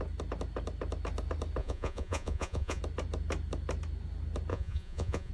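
The down-arrow key on an ABB ACQ580 drive's control panel keypad clicking as it is pressed over and over, about five or six clicks a second, over a faint low hum.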